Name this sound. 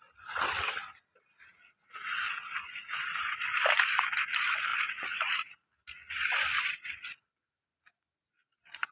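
footsteps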